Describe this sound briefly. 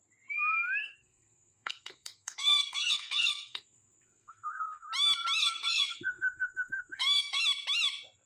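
Indian ringneck parakeets calling: two short rising whistles.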